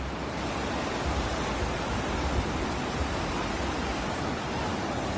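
Steady wash of surf, with gusts of wind rumbling on the phone's microphone.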